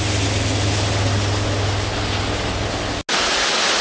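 A steady hiss with a low hum underneath, broken by a sudden dropout about three seconds in, after which the even rush of a small waterfall splashing over rocks takes over.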